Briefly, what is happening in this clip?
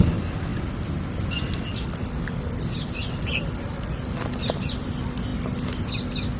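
Steady high-pitched trill of insects that never lets up, with short bird chirps scattered through it.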